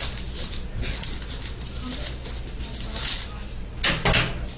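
Scissors cutting through folded parchment paper along the crease: a few separate sharp snips, the clearest about three seconds in and another just after four seconds.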